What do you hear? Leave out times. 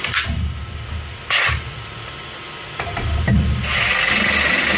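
Reciprocating saw with a carbide metal-cutting blade cutting into a rusted black-iron pipe fitting. A few knocks come first.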